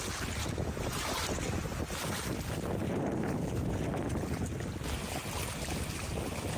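Strong gusty wind rushing across the microphone, with wind-driven waves washing onto a stony pond shore beneath it.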